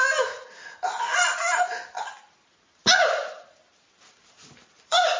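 A man's voice making squawky, bird-like noises without words for a puppet character, in about five short bursts with sliding pitch.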